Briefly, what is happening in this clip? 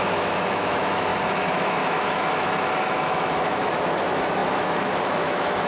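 Cabin noise of a Mercedes-Benz intercity bus cruising on a highway: a steady engine drone with road and wind noise and a faint hum that drifts slowly in pitch.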